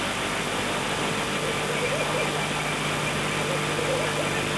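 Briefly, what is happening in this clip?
Steady low hum of a game-drive vehicle's engine idling, with a constant background hiss.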